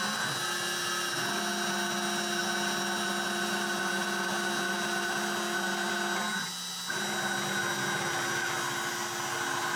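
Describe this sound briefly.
High-speed spindle of a CNC 3040 desktop router.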